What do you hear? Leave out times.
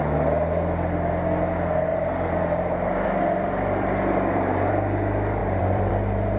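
UAZ-469 off-roader's engine revving up and down repeatedly as it drives through deep mud ruts.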